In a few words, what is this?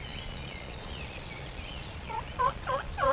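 turkey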